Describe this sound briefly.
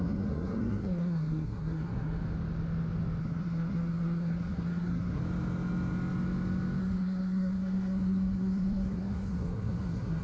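2021 Kawasaki Z650's parallel-twin engine under way, with rushing wind noise.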